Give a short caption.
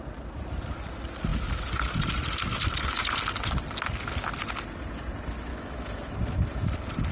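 Homemade RC buggy driving over wet mud: its small electric motor running, with scattered clicks from the wheels and wind noise on the microphone.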